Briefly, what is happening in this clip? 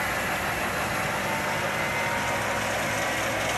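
New Holland T7200 tractor running steadily, with a whine that wavers slowly up and down in pitch over a broad mechanical din.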